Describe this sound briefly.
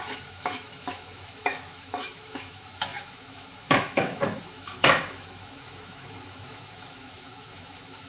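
Wooden spatula stirring and scraping egg bhurji (eggs scrambled into an onion-tomato masala) in a non-stick kadai, over a steady frying sizzle.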